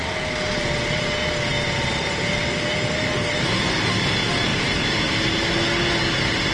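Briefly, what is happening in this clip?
Black+Decker electric hand mixer running with its whisk beating egg whites in a glass bowl.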